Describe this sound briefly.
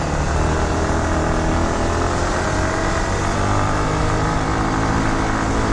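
A motor vehicle's engine running on the move, with steady road and wind noise.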